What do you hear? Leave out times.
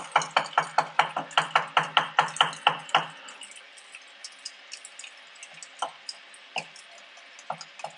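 Hot steel part quenched in a tin of oil: a short hiss as it goes in.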